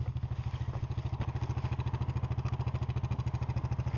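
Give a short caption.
BMW G650X Challenge single-cylinder motorcycle engine idling steadily.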